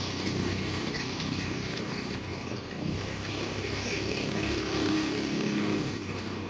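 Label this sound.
engine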